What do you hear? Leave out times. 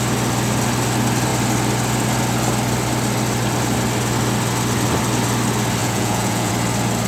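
Ford 3000 tractor engine running steadily under way on a road, with an even, unchanging hum.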